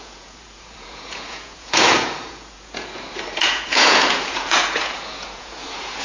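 Snap-fit clicks of a Dyson V10 stick vacuum being assembled by hand. There is one sharp click about two seconds in as the extension wand locks into the handheld body, then a few more clicks and knocks between three and a half and four and a half seconds in as the parts are fitted together.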